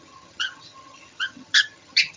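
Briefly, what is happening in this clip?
Young lovebird giving a string of short, sharp squawks while held in the hand and having its wet wing feathers rubbed.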